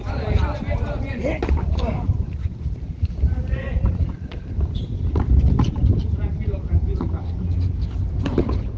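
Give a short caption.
Frontón hand-pelota rally: several sharp smacks at irregular intervals as the ball is struck with bare hands and hits the concrete wall, with voices calling out on the court.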